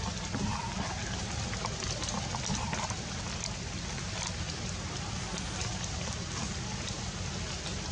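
Wet forest ambience: a steady background hiss with scattered light ticks of water dripping from the trees after rain.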